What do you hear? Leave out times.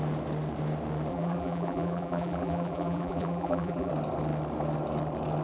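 Cabin sound of an Antonov An-24RV's two turboprop engines and propellers droning as the airliner rolls along an unpaved grass runway, with rumble from the rough ground.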